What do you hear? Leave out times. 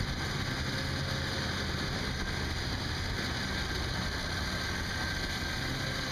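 Snowmobile engine running steadily under the rider as it travels over snow and a frozen pond, with a low hum and wind and track noise.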